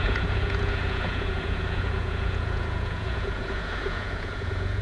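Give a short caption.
Motorcycle engine running at a steady low speed, heard from a camera mounted on the bike.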